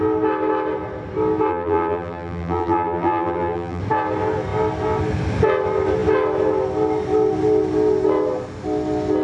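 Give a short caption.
Amtrak diesel passenger locomotive sounding its air horn in a series of chord blasts with short breaks as it approaches.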